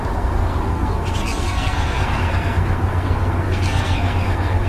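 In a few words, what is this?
gull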